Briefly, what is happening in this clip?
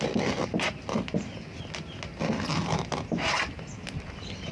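Folding knife cutting into and prying apart the tough, spiky husk of a durian.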